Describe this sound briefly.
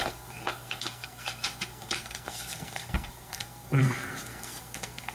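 Light clicks and taps of a polymer Ruger BX-25 magazine knocking against the USFA Zip .22 pistol's polymer frame as it is worked into the magwell.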